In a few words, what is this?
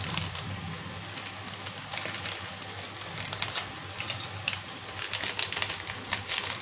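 spice packet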